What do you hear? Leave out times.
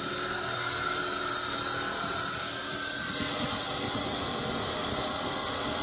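Reciprocating saw running steadily, cutting through a vehicle's exhaust pipe for a muffler delete.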